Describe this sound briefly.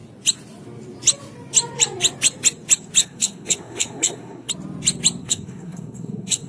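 Siri-siri kecil songbird calling.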